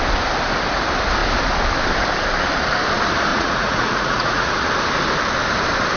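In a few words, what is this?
spillway water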